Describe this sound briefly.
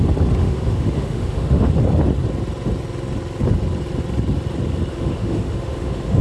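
Motorcycle engine running at low speed, with wind rumbling on the microphone.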